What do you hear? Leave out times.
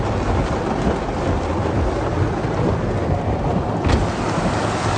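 Torrential rain and floodwater rushing through a street, a dense steady wash of noise.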